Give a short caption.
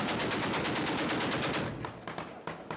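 Automatic weapons fire in a firefight.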